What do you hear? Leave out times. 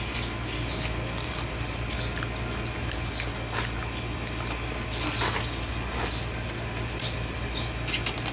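A knife cutting hands of green bananas off the bunch's stalk: scattered, irregular small clicks and cutting sounds over a steady low hum, with a couple of sharper clicks late on.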